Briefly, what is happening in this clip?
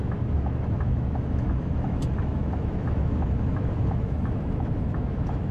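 Scania R560's V8 diesel pulling under power in fifth high, heard from inside the cab as a steady, deep engine sound.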